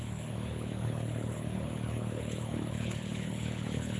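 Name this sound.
engine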